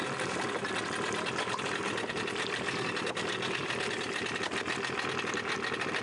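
Boat engine running steadily at idle, a continuous low hum with a fast fine ticking.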